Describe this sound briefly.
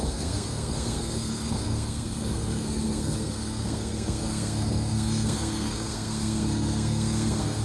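Jet ski engine running at a steady high pitch, with wind buffeting the microphone and water rushing past.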